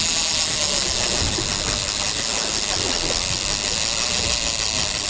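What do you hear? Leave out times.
Suzuki outboard motor running at idle under steady wind and water noise, with a few faint clicks and rattles.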